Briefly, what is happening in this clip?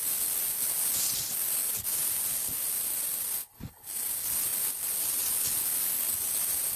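Turning tool cutting a spinning segmented wooden vase on a wood lathe: a loud, steady hissing scrape full of ticks from flying chips, with a few brief pauses.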